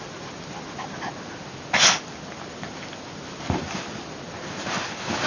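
A poodle sneezes once, sharply, about two seconds in. Then comes a soft thump, and a few short puffs of breath as the dog gets up and moves.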